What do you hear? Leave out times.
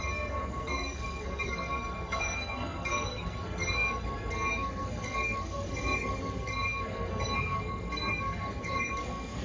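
NJ Transit commuter train rolling slowly into the terminal with a low rumble.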